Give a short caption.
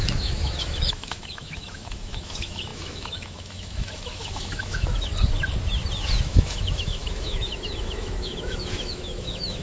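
A flock of chickens at feed: many chicks peeping in short high calls, one over another, with hens clucking.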